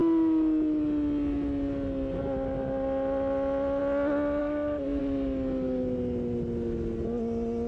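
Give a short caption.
Yamaha R6 inline-four engine, heard through an Akrapovic Evolution Racing exhaust while riding. It holds a high, loud note whose pitch climbs and falls slowly as the revs change, with a few brief dips along the way.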